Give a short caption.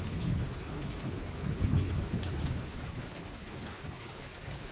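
Steady rain with rolling thunder.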